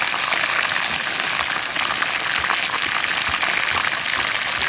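Chicken wings deep-frying in hot oil in a wok: a steady sizzle thick with small crackles and pops.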